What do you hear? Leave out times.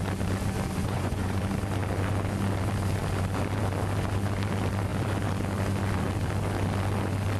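Quadcopter drone's motors and propellers humming steadily, heard through the onboard camera together with rushing wind noise.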